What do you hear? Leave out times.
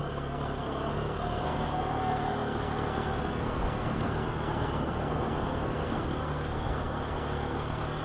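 Quad bike engine running steadily under way in low-range gear on a dirt track, with a fainter wavering whine above the engine note.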